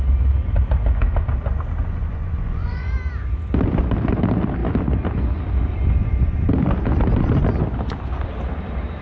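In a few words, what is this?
fireworks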